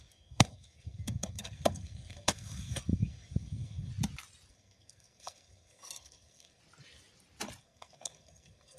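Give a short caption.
Large machete-style chopper hacking goat meat and bone on a wooden chopping block: a long series of sharp, irregularly spaced chops.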